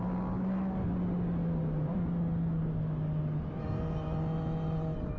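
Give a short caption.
Yamaha MT-09 SP's three-cylinder engine through an Arrow full exhaust system, ridden under load: the engine note rises and falls with throttle.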